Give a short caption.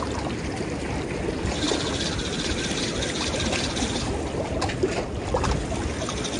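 Seawater sloshing and lapping against breakwater rocks, a steady rushing wash with a few small splashes.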